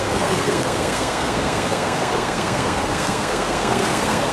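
Steady rushing noise, with a couple of faint clicks near the start.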